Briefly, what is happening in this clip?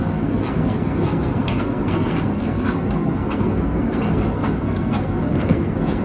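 Close-up eating sounds: soft chewing and small clicks of a knife and fork on a plate as steak is cut, over a steady low room hum.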